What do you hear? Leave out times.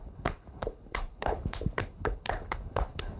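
Two people playing a hand-clapping game.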